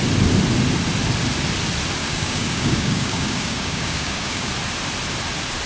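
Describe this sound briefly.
Summer thunderstorm: heavy rain hissing steadily as strong wind tosses the trees.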